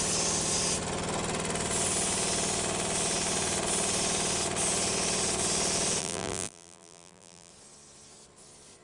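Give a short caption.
Gravity-feed cup spray gun spraying gelcoat at about 50 PSI: a loud hiss of air in passes, broken off briefly several times as the trigger is let go, over a steady low machine hum.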